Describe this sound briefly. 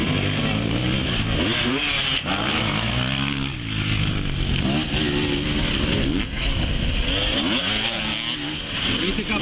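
Enduro dirt-bike engines revving, their pitch climbing and falling again and again, with spectators' voices.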